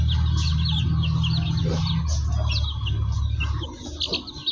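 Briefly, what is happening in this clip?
Young chickens peeping and chirping while they forage, in many short, falling chirps.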